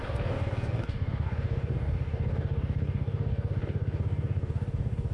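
Small motorcycle engine running steadily at low speed with a fast, even pulsing rumble, as the bike rides along a dirt path.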